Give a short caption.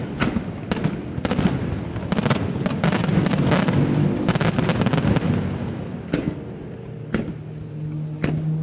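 Aerial firework shells bursting in rapid barrages, a dense run of sharp bangs and booms.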